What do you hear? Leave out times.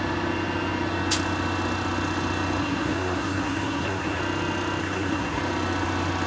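Liebherr 962 crawler excavator's diesel engine running steadily, with hydraulic whine.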